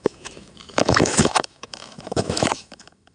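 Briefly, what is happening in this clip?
Three bursts of scratchy rustling and clicks on a fluffy blanket.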